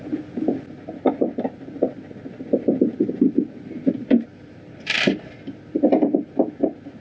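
Hand screwdriver backing wood screws out of a subwoofer's amplifier panel: clusters of small clicks and knocks as the bit turns and is reseated, with a short hiss about five seconds in.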